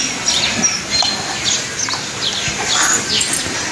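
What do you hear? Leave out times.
Small birds chirping, with many short, high, falling calls over a faint steady outdoor hiss.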